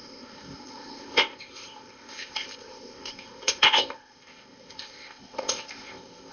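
Metal cookware clinking: a few sharp knocks as a spoon in a steel kadai and an aluminium pressure cooker are handled, the loudest about three and a half seconds in with a brief ring.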